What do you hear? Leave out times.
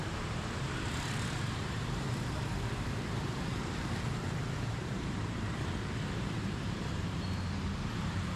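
Steady road traffic noise: motor vehicle engines and tyres running continuously, with no distinct single pass or horn standing out.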